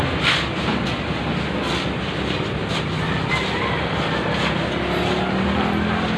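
An engine running steadily, with a few brief knocks and scrapes over it.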